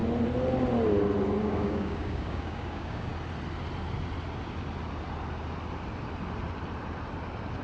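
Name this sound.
truck engine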